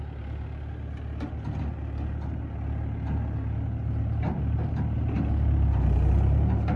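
Mahindra 575 tractor's diesel engine pulling a loaded trailer away, running steadily and growing louder, with a few sharp rattles near the end.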